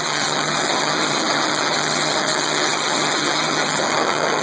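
Water spraying from a hose onto a car's bodywork during a rinse, a steady hiss of spray that eases off near the end.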